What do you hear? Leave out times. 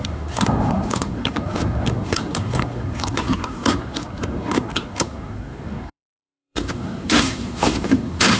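Hands squeezing, poking and stretching soft green slime in a plastic tub: a dense run of small sticky pops and crackles.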